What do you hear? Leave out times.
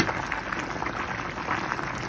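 Chicken and bamboo-shoot broth cooking in a wok.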